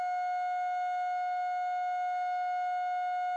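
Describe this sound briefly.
Darley Model 2 tornado siren sounding loud and steady, holding one unchanging high tone with no rise or fall. This is the steady alert signal of a tornado warning siren test.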